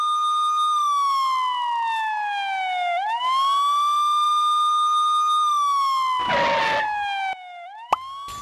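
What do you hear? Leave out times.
Police siren wailing.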